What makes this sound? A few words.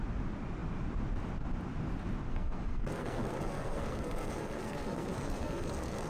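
rapids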